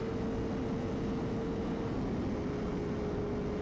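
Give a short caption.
Honda CBR600's inline-four engine running under way, heard from on the bike over heavy wind rush.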